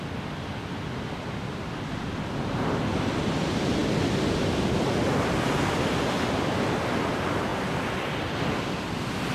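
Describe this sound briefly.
Ocean waves crashing and washing ashore as a steady rush of surf.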